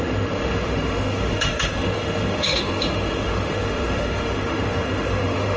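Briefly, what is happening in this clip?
Kitchenware clinking.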